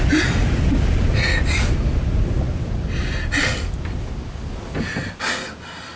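A man gasping for breath in about six sharp, airy breaths, over a low rumble that fades out to silence near the end.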